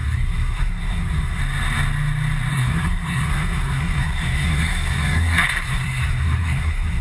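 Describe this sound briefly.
Car engine and road noise heard from inside a moving car's cabin. The engine note climbs and drops several times as the car accelerates and changes gear, over a steady low rumble and tyre hiss.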